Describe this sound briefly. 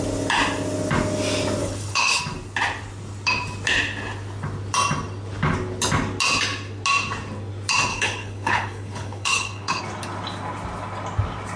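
Kitchen dishes and pots being handled.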